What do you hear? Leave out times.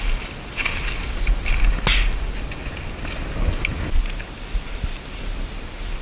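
Dry grass and corn stalks brushing and crunching against a walker's legs in uneven bursts, over a low rumble of wind on the microphone, with one sharp click late on.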